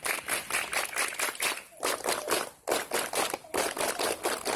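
A group of children clapping hands together in a fast, even rhythm, broken by a couple of short pauses.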